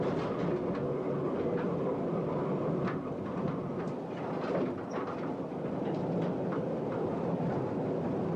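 Mine railway train running along its track: a steady rumble with frequent irregular clicks and rattles from the wheels and cars.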